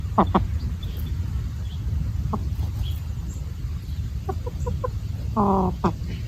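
Domestic hens clucking quietly: two short, sharp clucks under half a second in, a quick run of soft notes around five seconds, and a longer drawn-out cluck about five and a half seconds in.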